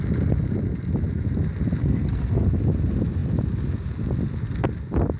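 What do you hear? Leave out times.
Wind buffeting the phone's microphone: a loud, irregular low rumble.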